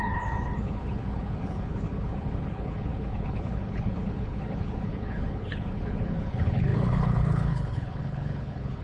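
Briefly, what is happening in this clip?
Busy road traffic heard from a bicycle in the flow: a steady din of engines and tyres.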